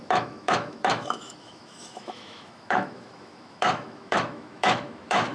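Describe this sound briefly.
Rubber mallet striking a block of 2x4 held against a 1999 Ford F-350's front wheel hub, tapping the grease cap into place.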